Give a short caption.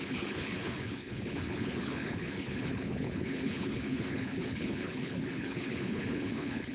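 Freight train wagons rolling past at close range, their wheels running steadily on the rails.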